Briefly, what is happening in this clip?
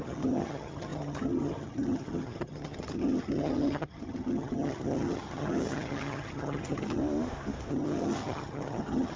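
KTM 300 XC two-stroke dirt bike engine ridden hard on a tight woods trail, its revs rising and falling constantly as the throttle is worked on and off.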